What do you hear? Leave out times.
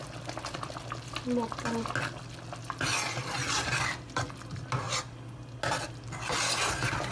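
A metal spoon stirring thick dal in a stainless steel pot.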